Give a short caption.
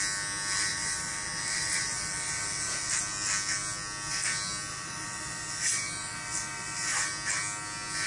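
Cordless electric hair clipper running with a steady hum.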